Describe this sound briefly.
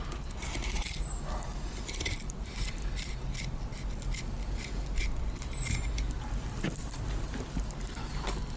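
Fillet knife scraping and ticking along a cod's backbone as the fillet is cut free: a run of short, irregular clicks where the blade rides over the bones.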